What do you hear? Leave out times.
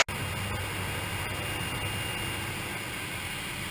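Pilatus PC-6 Turbo Porter's turboprop engine and propeller, loud, as the aircraft lands and rolls on a grass airstrip.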